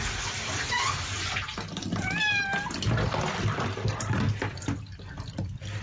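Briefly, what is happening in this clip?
Handheld shower head spraying a steady stream of water, rinsing shampoo off a wet kitten.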